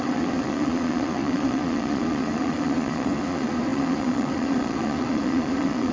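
Auto Meter SB-5DT battery load tester running under a load of about 400 amps: a steady whirring noise with a low hum that does not change.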